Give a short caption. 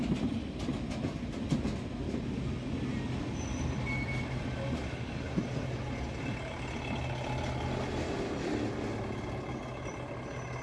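Heritage diesel multiple unit approaching with a growing engine and wheel rumble.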